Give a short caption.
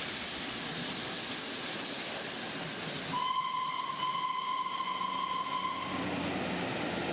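Steam locomotive 60163 Tornado, an LNER Peppercorn A1 Pacific, running through the station at speed: a loud noisy rush.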